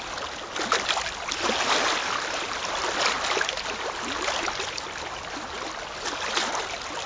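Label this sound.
lake water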